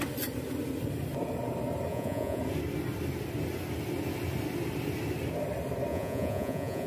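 Gas wok burner running at full flame, a steady low rushing noise, with a few sharp metal clinks right at the start.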